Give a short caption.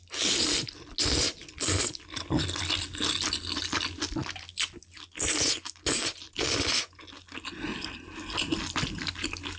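Close-miked eating of malatang, a spicy Chinese hot-pot soup: wet slurps of broth from a spoon and of noodles, with chewing between them.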